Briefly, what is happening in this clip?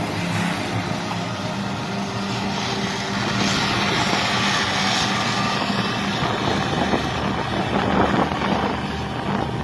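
Heavy 15-litre diesel engine of a John Deere 9620RX tracked tractor running steadily under ploughing load.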